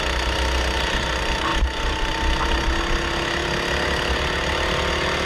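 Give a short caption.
Honda 270cc single-cylinder four-stroke kart engine running hard on track, its note dipping and climbing again with the corners, heard from on board with a strong low rumble. A few sharp knocks stand out along the way.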